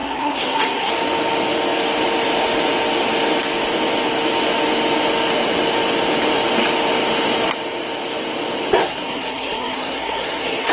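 TIG welding arc burning steadily: an even hiss with a faint steady hum, the weld laid to pull a tilted piece back straight. A few sharp clicks come in the second half.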